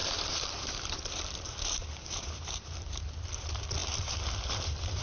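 Dry fallen leaves crinkling and rustling as they are cleared away from the forest floor, with one louder crunch about one and a half seconds in.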